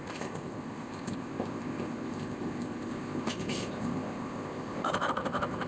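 Spoon and fork clinking and scraping against a plate now and then, with a quick run of rattling clicks near the end, over steady background noise.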